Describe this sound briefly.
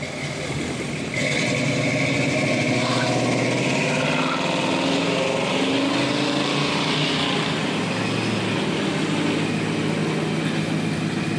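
Car engines pulling away one after another: a first-generation Chevrolet Camaro driving off.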